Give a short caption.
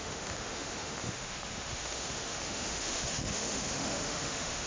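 Small waves breaking and washing up a sandy beach in a continuous surf wash, with gusts of wind knocking on the microphone.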